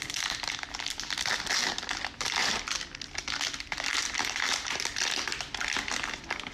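Plastic cellophane wrapper of a baseball card cello pack being torn open and crinkled by hand: a steady run of crackling, with louder rips and crinkles every second or so.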